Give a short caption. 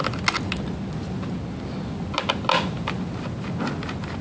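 Small Phillips screwdriver clicking and scraping in the corner retaining screws as they are unscrewed from the plastic underside of an Asus Eee PC 1005HA netbook. Scattered clusters of small sharp clicks, separated by quieter pauses.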